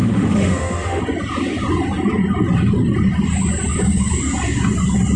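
Steady rumble of a vehicle's engine and road noise while driving fast on the highway, with a faint high whine about two thirds of the way through.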